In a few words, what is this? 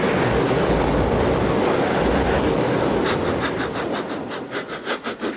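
mechanical clatter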